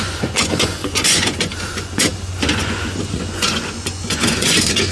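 Thin sheet-metal panels of a vintage Sterno No. 33 folding cook stove clicking, tapping and clattering as they are handled and fitted together, in a scatter of sharp knocks.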